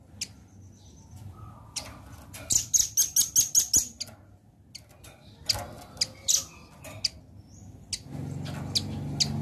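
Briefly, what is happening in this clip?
Velvet-fronted nuthatch calling.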